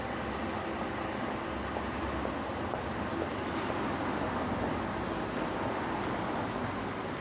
Porto, Rue Alexandro Herculano - homeless chant
a homeless man chanting in front of a cafe. buses leaving and arriving at the bus depot nearby.